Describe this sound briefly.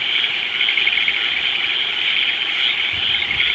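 Dense, steady chorus of many frogs calling together at night, a continuous high-pitched trilling. Occasional low bumps on the microphone.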